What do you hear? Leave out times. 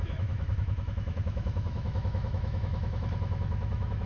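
Kawasaki Teryx side-by-side's V-twin engine idling steadily.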